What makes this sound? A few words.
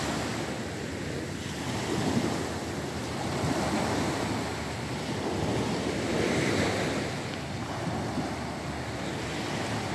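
sea waves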